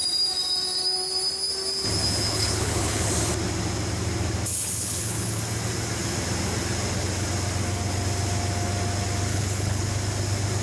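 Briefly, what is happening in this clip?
Metro-North GE Genesis P32AC-DM diesel locomotive and its passenger coaches rolling into a station, with high, shifting wheel and brake squeal over a low rumble.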